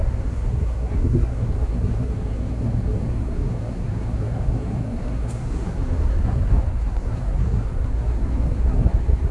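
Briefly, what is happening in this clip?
Truck driving over a sandy track: a steady low rumble of engine and tyres with wind on the microphone and scattered knocks from bumps.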